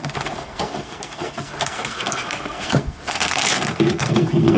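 Cardboard cereal box being opened by hand: flaps pulled and rustling, with crinkling and small clicks and one sharp crack about three seconds in.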